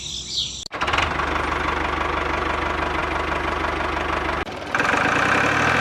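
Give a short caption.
Crickets with a few bird chirps.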